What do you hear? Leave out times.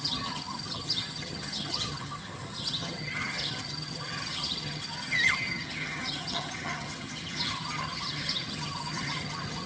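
Newborn puppies squeaking and whimpering in many short, high-pitched squeals while they crawl and nurse, with a thin steady high tone coming and going in stretches behind them.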